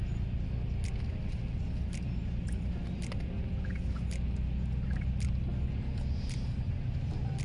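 Steady low rumble of a moving vehicle heard from inside, with scattered short clicks and rattles.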